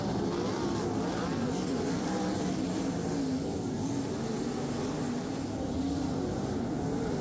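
Several V8 sprint car engines running on the dirt track, their pitch rising and falling as the cars power through the straights and back off for the corners.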